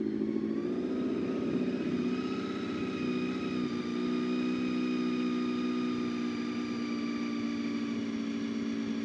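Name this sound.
motorcycle engine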